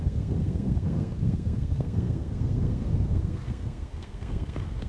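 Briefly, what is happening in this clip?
A bulldozer's steel cab door unlatched and opened.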